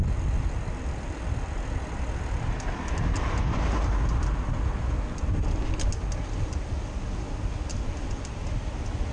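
Wind rumble and road noise on a bicycle-mounted action camera riding a city street, with a car passing about halfway through, its sound swelling and fading over a second or two.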